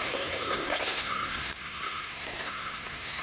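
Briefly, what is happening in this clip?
Sliced onions, green chillies and curry leaves sizzling steadily in hot oil in a metal kadai. A wooden spatula stirs them, scraping and tapping against the pan many times.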